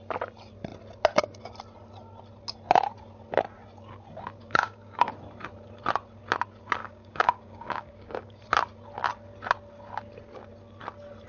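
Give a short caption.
Crunching and chewing of a baked clay pot, close to the mic.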